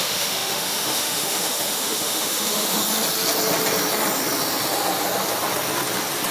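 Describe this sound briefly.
Model railway goods train running round the layout, its wagon wheels rolling on the track in a continuous rattle that grows louder and fainter as the train circles.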